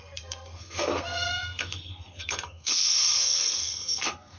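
Pressure cooker lid being unlocked and opened: several sharp metal clicks and a brief metallic clink that rings, then a burst of leftover steam hissing out for about a second, fading away, followed by a knock of the lid.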